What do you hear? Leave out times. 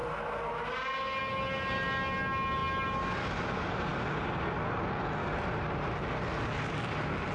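Test firing of the Bloodhound SSC prototype hybrid rocket with its Cosworth Formula One engine-driven pump: a very loud roar starts abruptly. The engine's whine holds steady.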